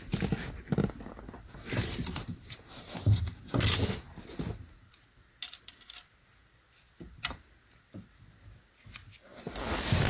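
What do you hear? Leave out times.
Hand tools working a 10 mm bolt into a clutch master cylinder mount: small metal clinks, taps and scraping in irregular bursts, with a few sharp clicks.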